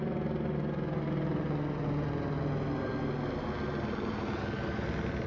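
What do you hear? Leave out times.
Police helicopter circling low overhead.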